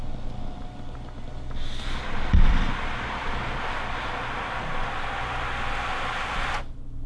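Electric motor of a power reclining home theater chair running for about five seconds as the back reclines toward the wall, with a single knock shortly after it starts, then cutting off suddenly.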